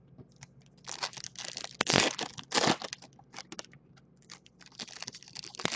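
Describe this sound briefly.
Topps Bowman Chrome foil card pack wrappers being torn open and crinkled, one pack after another, in about six bursts of crackling.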